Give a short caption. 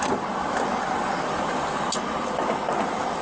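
Steady rumble of vehicles, with a few sharp clicks and knocks.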